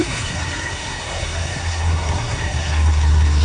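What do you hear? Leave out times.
Kubota KX019 mini excavator's diesel engine running with its hydraulics working, a steady low drone that swells louder a few times as the arm takes the load of a lifted bulk bag.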